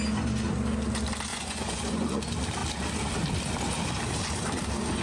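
JCB backhoe loader's diesel engine running steadily under load, with continuous crunching and scraping as the machine works through rubble.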